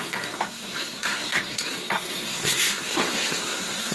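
A few faint clicks and taps scattered through a quiet room: handling noise from a phone camera and hands moving about inside an opened computer case.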